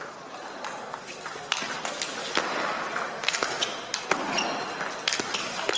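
Table tennis rally: the ball clicking sharply off the rackets and table in quick, irregular succession, with background chatter from people in the hall.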